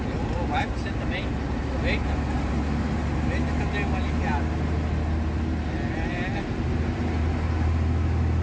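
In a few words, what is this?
truck engine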